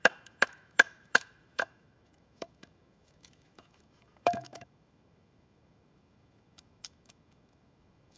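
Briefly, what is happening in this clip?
ESEE-5 fixed-blade knife being batoned through a stick of firewood.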